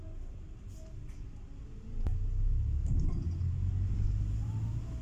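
London double-decker bus running on a wet road, heard from inside the upper deck: a steady low rumble of engine and tyres that grows louder about two and a half seconds in. A single sharp click a little after one and a half seconds in.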